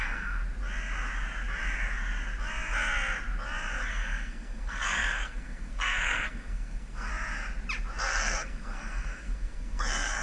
Pakalniai, Lithuania, in old oaks hollow
Old oak with burnt out hollow. I placed small microphones in the hollow to listen...crows flying overhead
Utenos apskritis, Lietuva, 2 November 2019, 15:30